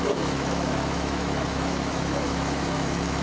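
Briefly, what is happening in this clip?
An engine idling with a steady, even low drone.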